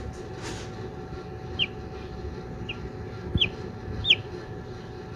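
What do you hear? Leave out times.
A hatching chicken chick peeping from inside its pipped egg: five short, high peeps, each sliding down in pitch.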